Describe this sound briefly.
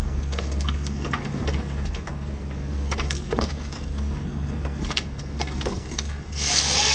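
Forestry harvester's diesel engine running steadily, heard from inside the cab, while the harvester head feeds a spruce stem and its delimbing knives snap off branches with many sharp cracks.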